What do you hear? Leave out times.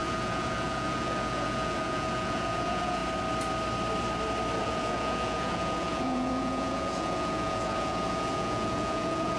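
Interior of a Kawasaki metro train pulling away and accelerating: the Mitsubishi Electric SiC VVVF traction inverter and motors whine, the tones rising in pitch as speed builds, over a steady hum and running noise. A short series of high beeps.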